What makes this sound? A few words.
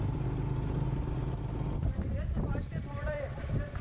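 motorcycle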